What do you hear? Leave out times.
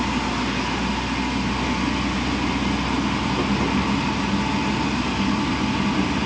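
Sawmill machinery running steadily, a loud continuous motor and saw noise with no breaks.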